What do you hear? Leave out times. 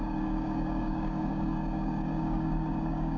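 Motorcycle engine running at road speed, heard from a camera mounted on the bike.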